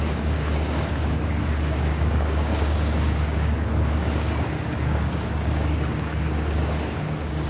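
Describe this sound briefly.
Waterfront ambience: a steady low rumble with a faint hum under an even hiss, with no distinct events.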